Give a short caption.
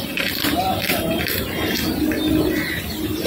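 Cat chewing a leg-piece bone.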